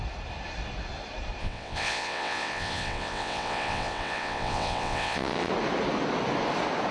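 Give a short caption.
Fighter jet engines on an aircraft carrier deck.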